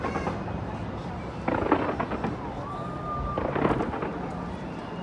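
Fireworks display going off along the Burj Khalifa: clusters of cracking bangs roughly every two seconds over a steady low rumble.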